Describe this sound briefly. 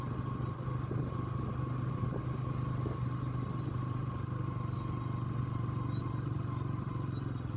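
Motorcycle engine running steadily while riding, with a strong low hum and road noise.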